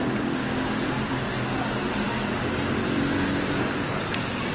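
Steady street traffic noise, an even rumble and hiss of cars on a nearby road.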